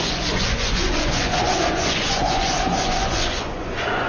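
A sponge duster wiped back and forth across a chalkboard, erasing chalk in quick repeated strokes that trail off shortly before the end.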